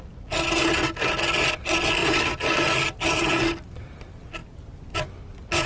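Dull 21-inch Bahco peg-tooth bow saw blade pushed and pulled across a small log in quick strokes, pausing for about two seconds midway and then starting again. The worn, flat-tipped teeth skate over the wood at the start of the cut instead of biting in, the sign that the saw needs sharpening.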